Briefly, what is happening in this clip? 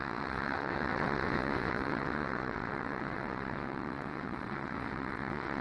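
Ocean surf breaking and washing up a sandy beach.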